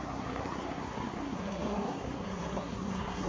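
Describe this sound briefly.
Simpson MSH3125 gas pressure washer's engine running steadily under load, with the hiss of the 25-degree nozzle's jet striking a truck's body panels and wheel well. The pump is back at good pressure after air was bled from the line.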